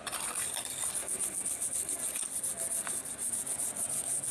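A toothbrush scrubbing the base of a small silver utensil with tooth powder: quick back-and-forth scratchy strokes, several a second.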